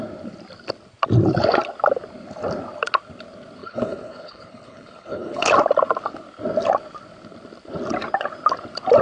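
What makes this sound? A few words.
water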